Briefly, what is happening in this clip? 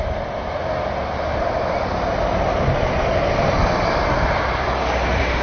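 City transit bus approaching and passing close by, its engine and tyre noise growing steadily louder.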